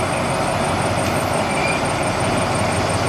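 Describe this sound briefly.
Alsthom diesel-electric locomotive hauling a passenger train slowly over a wooden trestle viaduct: a steady engine hum with the rumble of the train, growing gradually louder as it approaches.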